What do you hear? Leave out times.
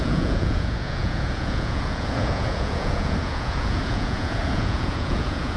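Sgwd yr Eira waterfall in heavy flood, a loud, steady rush of falling water, with wind buffeting the microphone.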